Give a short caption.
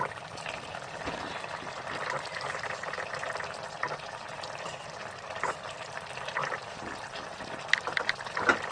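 Curry bubbling in a metal wok over a wood fire.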